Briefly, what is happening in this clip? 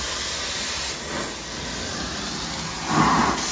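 Carpet extraction wand spraying and sucking water back out of the carpet under strong vacuum.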